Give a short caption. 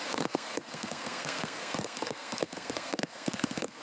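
Rain falling on forest foliage: a dense, irregular pattering of drops over a steady hiss.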